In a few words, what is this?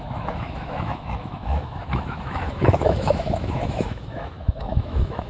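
dog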